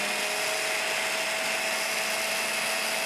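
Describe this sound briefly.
Electric blender motor running steadily at full speed, blending a milkshake.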